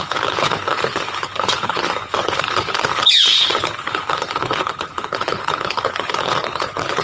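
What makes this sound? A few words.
parakeet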